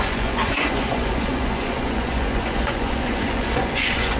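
Pages of a large photobook being turned and handled: one sharp paper rustle about a second in, then softer rustles and a tick, over a low steady hum.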